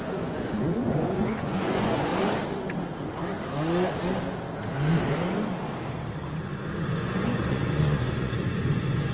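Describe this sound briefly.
City street traffic: cars and vans passing through a crossing, engines accelerating.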